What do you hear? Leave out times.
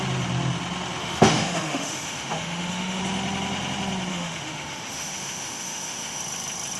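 Tractor loader-backhoe's diesel engine idling.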